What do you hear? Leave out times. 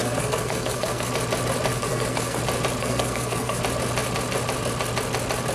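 Teletype Model 15 KSR receiving and printing a news feed at 60 words per minute: a rapid, even clatter of printing over the steady hum of its motor.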